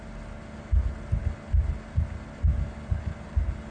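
About eight soft, low thumps, irregularly spaced about half a second apart, starting about a second in, over a faint steady hum: knocks carried through the desk to the microphone while someone works at a computer.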